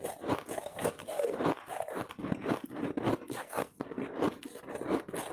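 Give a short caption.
Close-miked crunching of shaved ice being bitten and chewed, mixed with a metal spoon scraping and scooping through the ice.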